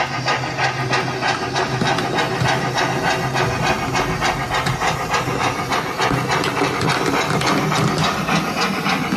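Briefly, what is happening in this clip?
DCC sound decoder in a model GWR-type pannier tank locomotive playing a steam-engine sound file through its small onboard speaker: a steady, quick, even beat of exhaust chuffs with hiss as the model runs.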